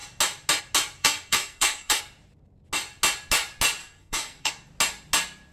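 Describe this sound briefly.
Hammer blows on a bolt used as a drift to knock a bicycle crankset out of the frame.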